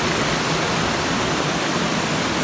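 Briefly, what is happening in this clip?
Mingo Falls waterfall pouring.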